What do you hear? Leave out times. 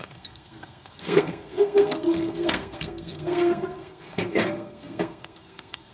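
Screwdriver backing out the mounting screws of a furnace fan and limit control switch.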